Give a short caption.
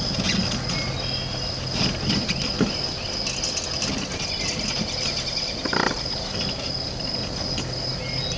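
Steady high-pitched insect chirring over a low hum.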